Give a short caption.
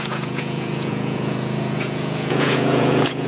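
A lawn mower engine running at a steady speed, with a few abrupt breaks and dips.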